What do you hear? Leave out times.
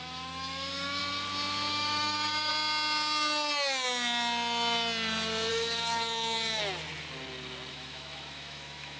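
MVVS engine of a radio-controlled Messerschmitt Bf 109 model flying overhead at high revs.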